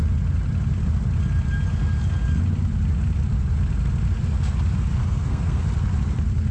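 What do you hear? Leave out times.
Can-Am ATV engines: one idles steadily close by, while others rev up several times as they crawl over rocks and mud, with some clattering.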